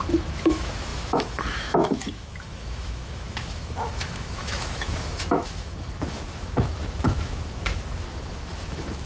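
A handful of sharp knocks and clinks of earthenware vessels being carried and set down, with water starting to pour into a basin near the end.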